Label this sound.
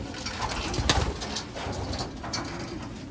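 pigeon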